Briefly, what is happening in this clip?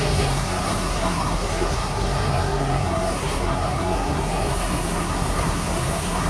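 Engine idling steadily.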